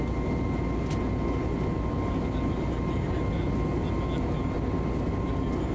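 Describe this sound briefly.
Jet airliner cabin noise in flight: a loud, steady low roar of the turbofan engines and airflow, with a thin steady whine running on top.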